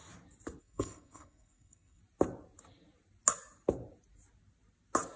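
A utensil knocking against a stainless steel bowl while dry flour is stirred: about six sharp, irregular clinks with a short ring.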